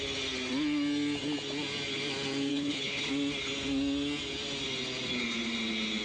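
Simson moped's two-stroke single-cylinder engine revving hard, the throttle snapped open and shut several times, then held with the pitch slowly falling as the revs drop.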